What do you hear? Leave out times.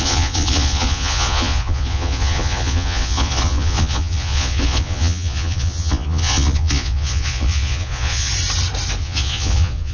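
Paper towel rustling and rubbing as it wipes the stainless steel steam wand of a Nespresso Creatista Plus, with small irregular taps and scrapes.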